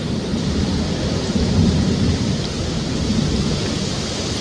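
Wind buffeting the microphone: a steady, low rumbling noise.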